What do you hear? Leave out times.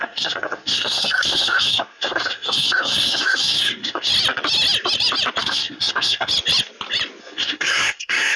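A flock of northern pintails and other ducks calling: repeated short whistles that rise and fall, over a dense chorus of higher whistles and chatter.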